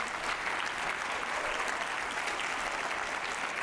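Sustained applause from a large seated audience clapping after a speech.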